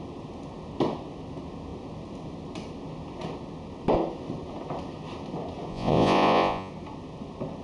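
Wooden chair moving on a hardwood floor: a faint click, then a sharper knock, then a short scrape about two-thirds of the way in, over a steady hiss.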